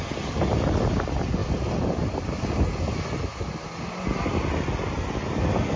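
A Honda CR-V wading through knee-deep flood water, its engine running as the water churns and splashes around its wheels, with wind buffeting the microphone. The sound stays fairly steady, dipping briefly about three and a half seconds in.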